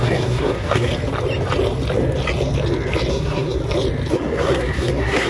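Buffalo-pen ambience: scattered irregular scrapes and knocks over a steady low hum.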